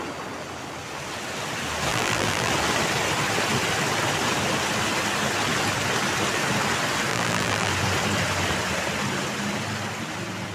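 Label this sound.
river water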